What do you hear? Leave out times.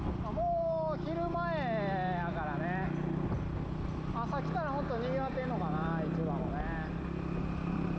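Motorbike engine running steadily at cruising speed, with wind and road noise. A person's voice sounds over it in several short stretches without clear words.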